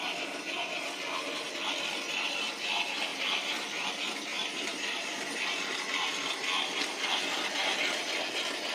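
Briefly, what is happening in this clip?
OO gauge model train running on the layout track: a steady whirring rumble of motor and wheels on rail.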